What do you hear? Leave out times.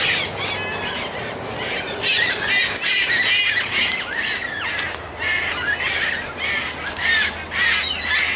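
A flock of birds squawking and screeching, with many short harsh calls overlapping almost without a break.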